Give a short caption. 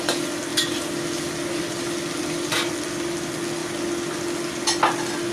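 Carrot and cucumber strips sizzling in a hot oiled wok while a metal spatula stirs and tosses them, scraping and clinking against the pan.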